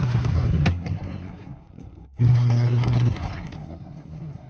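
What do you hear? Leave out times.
Twin-tub portable washing machine's wash motor running, its pulsator churning the rinse water and clothes: a steady motor hum with water noise.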